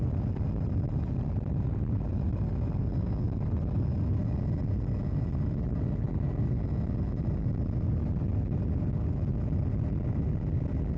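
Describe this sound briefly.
Tour helicopter's engine and rotor noise heard from inside the cabin in flight: a loud, steady low rumble with a faint high whine over it.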